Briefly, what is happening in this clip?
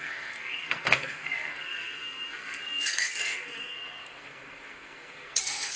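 Steel utensils clink against a steel kadai.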